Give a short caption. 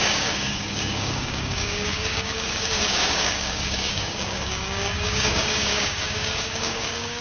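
Homemade push lawn mower driven by an old sewing machine motor, cutting short grass.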